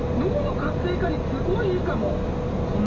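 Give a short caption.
Steady drone of a heavy truck's diesel engine heard inside the cab, with a constant hum, under continuous indistinct talk.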